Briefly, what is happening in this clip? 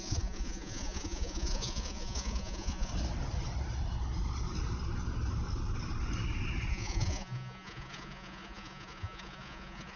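Loud rumble and hiss of a railway snowplow passing close by while its blade pushes snow aside.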